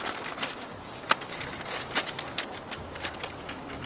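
A sheet of newspaper crinkling and rustling as it is handled. It makes a run of faint, irregular crackles with two sharper snaps, one at about a second in and one at about two seconds in.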